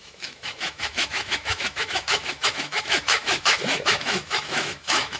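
A kitchen knife sawing back and forth through the tightly wound yarn around the small center ball of an official Major League Rawlings baseball. Quick, even rasping strokes, about six a second, stop abruptly a little past five seconds in.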